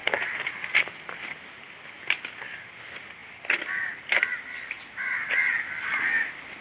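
Crows cawing again and again in short, harsh calls, with scattered sharp clicks between them.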